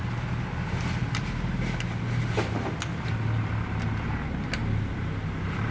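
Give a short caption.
Light, irregular clicks and taps of a plastic roof-rail mount being fitted by hand onto a car roof, over a steady low hum of a running engine.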